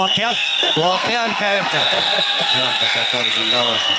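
A man speaking continuously, with a thin, nearly steady high tone held faintly behind the voice.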